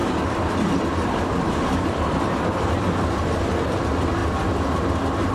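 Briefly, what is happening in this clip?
Vintage motor railcar riding along the track, heard from inside its cab: a steady engine hum with the clickety-clack of the wheels over rail joints.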